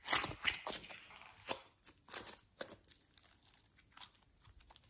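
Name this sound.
slime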